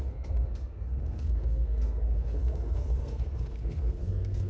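Vehicle driving on a dirt road: a steady low rumble of engine and tyres, with frequent small clicks and rattles.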